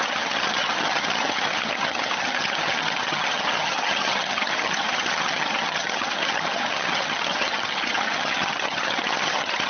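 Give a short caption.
Steady rain falling on the tent fabric, heard from inside the tent: a dense, even hiss with many fine ticks of drops.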